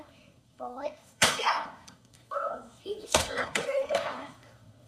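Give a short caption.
A child's voice calling and exclaiming.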